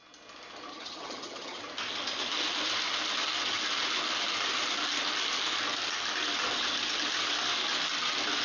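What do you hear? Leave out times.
Kinetic rolling-ball sculpture running.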